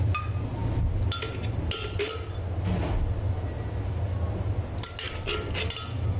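Metal spoon clinking against glass tumblers of cold coffee, about five sharp ringing clinks, some in quick pairs, over a steady low hum.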